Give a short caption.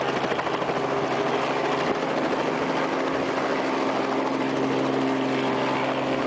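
Light helicopter's engine and main rotor running.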